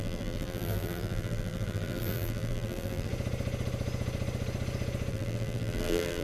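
2024 Husqvarna Vitpilen 250's 249 cc single-cylinder engine idling steadily just after being started, its exhaust giving a fast even pulse. It swells briefly near the end.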